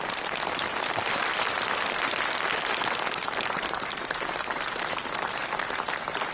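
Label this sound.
applause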